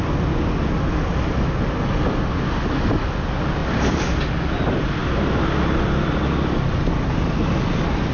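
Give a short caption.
Motor scooter's small engine running steadily as it is ridden, a constant low hum under the noise of the tyres and street.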